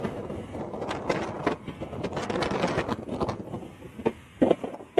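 Wind rushing on the microphone of a camera riding on a moving bicycle, fading away after about three and a half seconds, with scattered short clicks and rattles.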